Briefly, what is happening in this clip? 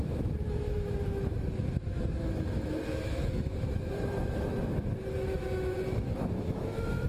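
Electric go-kart running flat out around a track: its motor whine rises and falls in pitch over and over as it speeds up on the straights and slows for corners, over a heavy, steady rumble from the kart.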